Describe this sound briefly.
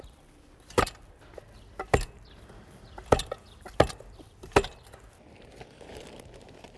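Steel hand tamper striking a fresh layer of cold patch asphalt.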